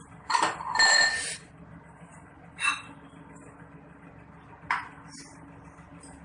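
Steel spoon clinking against a metal saucepan a few separate times. The loudest clink comes about half a second in and rings briefly.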